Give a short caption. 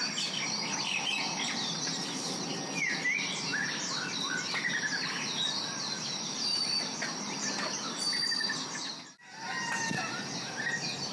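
Birds chirping and calling in many short, quick notes over a steady high-pitched tone.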